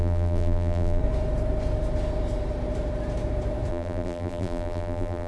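Steady low background rumble with a faint constant hum, like a running appliance or air handler in the room. A few faint light clicks come from handling the pinned and clipped fabric.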